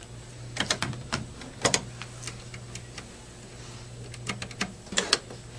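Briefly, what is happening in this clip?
Scattered sharp clicks and taps of buttons and keys being pressed on studio equipment, coming irregularly in small clusters, over a steady low electrical hum.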